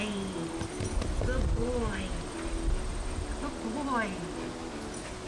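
A voice giving short calls that rise and fall in pitch, about every two seconds, over a low rumble and knocks.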